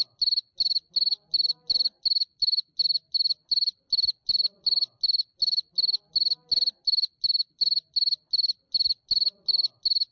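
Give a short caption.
A cricket chirping steadily.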